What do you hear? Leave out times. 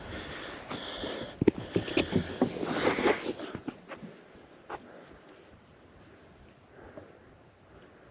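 A man breathing hard and sniffing.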